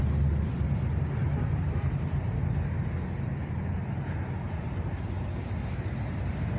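Low, steady rumble of a motor vehicle's engine running, louder at first and easing off about half a second in.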